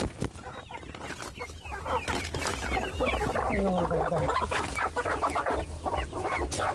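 Hens clucking and squawking in a wire cage as they are caught by hand, with a clatter of sharp knocks among the calls. It grows busy from about two seconds in.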